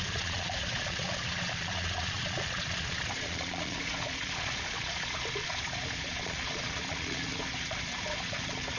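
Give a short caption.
Small woodland waterfall trickling and splashing into a pool: steady running water.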